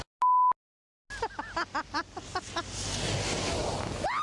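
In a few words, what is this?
wind noise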